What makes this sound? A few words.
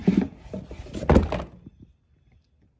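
cardboard box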